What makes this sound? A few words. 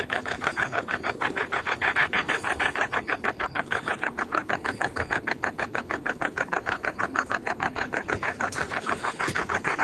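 ghost detector app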